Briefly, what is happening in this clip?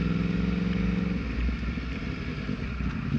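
Yamaha R1 motorcycle's inline-four engine running under way, its note stepping and sliding in pitch as the revs rise and fall.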